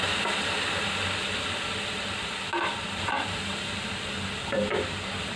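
Raw, just-washed chicken liver pieces sizzling in a hot, dry non-stick kadhai with no oil yet: the water from the liver hisses steadily and slowly dies down. A few short, sharp clicks come around the middle and again near the end.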